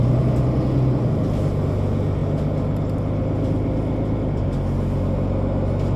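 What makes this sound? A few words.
bus engine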